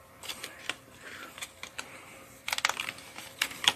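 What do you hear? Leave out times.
A metal Blu-ray steelbook case and its cardboard slipcover being handled. The case is closed and fitted into the sleeve, giving scattered light clicks and taps.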